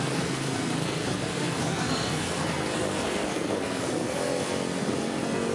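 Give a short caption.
Steady din of street traffic, with motorbike engines running by.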